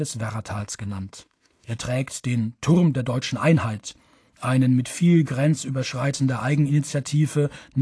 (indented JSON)
{
  "title": "auf dem heldrastein",
  "date": "2009-08-16 22:18:00",
  "description": "Produktion: Deutschlandradio Kultur/Norddeutscher Rundfunk 2009",
  "latitude": "51.11",
  "longitude": "10.19",
  "altitude": "501",
  "timezone": "Europe/Berlin"
}